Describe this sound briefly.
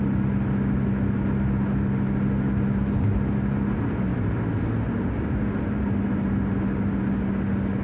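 Steady engine and road drone heard from inside a car cruising at highway speed.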